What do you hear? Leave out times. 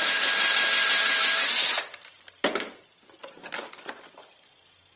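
Cordless drill spinning the crank of a Vevor benchtop wire stripper, pulling a piece of soft-sheathed lamp cord through the cutter blade.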